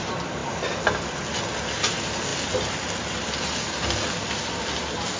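Minced garlic and ginger sizzling steadily in hot oil in a nonstick wok as more oil is poured in, with a spatula stirring and a few light clicks against the pan.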